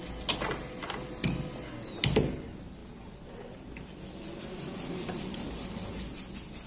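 A few sharp clicks and knocks of a smartphone logic board being handled and taken out of a metal PCB holder clamp on a repair bench. In the second half, a run of faint, evenly spaced ticks comes at about five a second.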